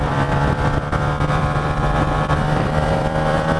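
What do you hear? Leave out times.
Hyosung GT125's small V-twin engine running hard at road speed.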